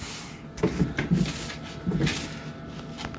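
Rustling and light bumps of a phone camera being handled and carried around a generator, with two brief low-pitched sounds about a second and two seconds in.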